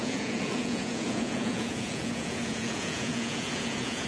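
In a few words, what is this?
freight train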